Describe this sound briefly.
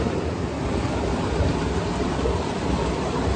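Steady rushing of a mountain stream.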